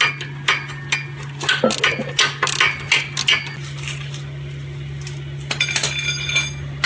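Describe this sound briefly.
Irregular metallic clicks and clinks of hand tools against steel under a car, over a steady low hum.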